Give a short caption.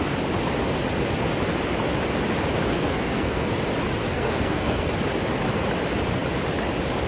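Water rushing steadily over a concrete dam spillway, a constant even rush of white water.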